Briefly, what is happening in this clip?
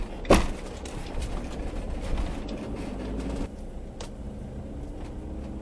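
Motorhome rolling slowly through a car park, heard from inside the cab: a steady low engine and road rumble.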